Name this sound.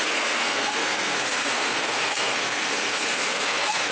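clicks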